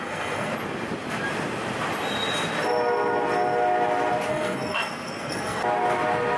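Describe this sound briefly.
CSX welded-rail freight train rolling past with a steady rumble and clatter of wheels on track.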